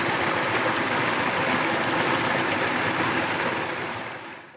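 Water of a mountain stream flowing and swirling in eddies, a steady rush that fades out over the last second.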